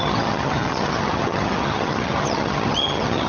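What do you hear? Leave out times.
Small songbirds chirping over a steady, faint background hiss.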